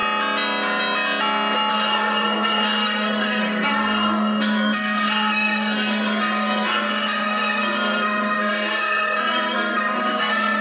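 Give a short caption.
Church bells from a five-bell Ambrosian-system peal in E3, chimed by hammers in an allegrezza: a quick festive run of strikes across several bells, not tuned to a scale.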